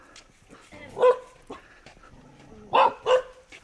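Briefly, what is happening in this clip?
Dogs barking aggressively at a stranger.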